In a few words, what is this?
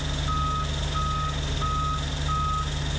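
reversing alarm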